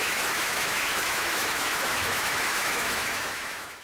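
Audience applauding steadily, then fading out and cutting off near the end.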